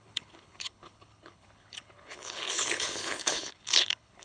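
A person biting into and chewing a soft, juicy fruit close to the microphone: scattered wet clicks early on, a longer spell of noisy mouth sounds around the middle, then a quick run of loud, sharp smacks near the end.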